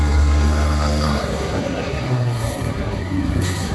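Mack garbage truck's diesel engine running as the truck turns and passes close by: a deep steady drone that drops away about one and a half seconds in, giving way to a rumble of engine and tyres, with two short hisses in the second half.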